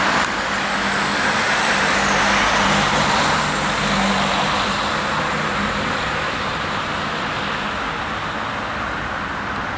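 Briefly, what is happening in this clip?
Road traffic noise.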